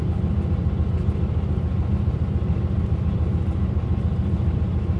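Heavy diesel engines running with a steady low rumble and a fast, even pulse.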